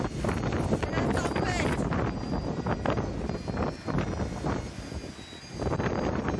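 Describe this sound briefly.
Strong, gusty wind buffeting the microphone.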